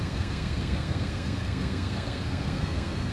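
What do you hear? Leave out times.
Steady low background rumble, like a fan or room ventilation, with a few faint ticks from fingers handling small wires and parts.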